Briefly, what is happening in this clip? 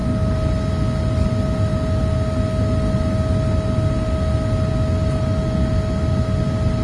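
Boeing 787-9 cabin noise during the climb after takeoff.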